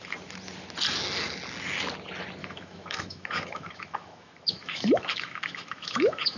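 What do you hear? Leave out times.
Casting and working a small Pop-R P50 topwater popper on a baitcasting reel.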